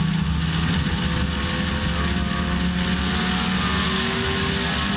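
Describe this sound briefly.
Dodge Neon race car's four-cylinder engine at racing speed, heard on board.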